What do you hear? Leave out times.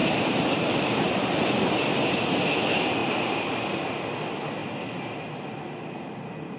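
Shinkansen bullet trains passing at high speed.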